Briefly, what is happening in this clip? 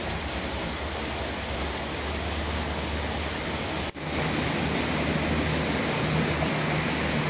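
A houseboat under way: its petrol outboard motor drones steadily under wind on the microphone and rushing water from the wake.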